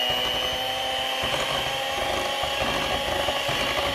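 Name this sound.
hand mixer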